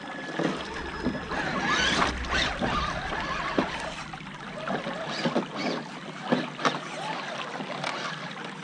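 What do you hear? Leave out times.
Shallow creek water rippling over rocks, with a Traxxas TRX-4 RC crawler truck driving through it: a faint whine from its electric motor and scattered splashes and knocks as its tyres work over the rocks and roots.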